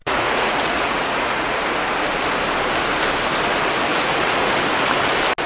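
Steady rushing hiss of shallow seawater and surf washing over a pebble beach. It cuts out for an instant twice, just after the start and near the end.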